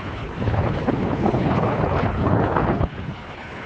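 Wind buffeting the camcorder's microphone: a gusty low rumble that builds about half a second in and cuts off suddenly about three seconds in.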